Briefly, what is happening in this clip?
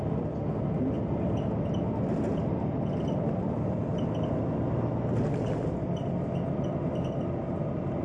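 Neoplan N 4416 city bus running at low speed, heard from inside the cabin: a steady engine and drivetrain hum with road noise.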